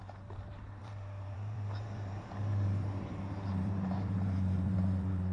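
A motor or engine running with a steady low hum, growing louder about halfway through.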